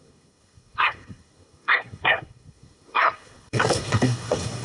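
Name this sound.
dog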